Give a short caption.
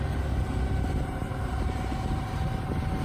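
John Deere T550 Hillmaster combine harvester running steadily while standing still, a constant engine and machinery hum.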